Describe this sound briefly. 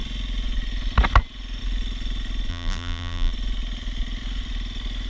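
Dirt bike engine running steadily while riding a woodland trail.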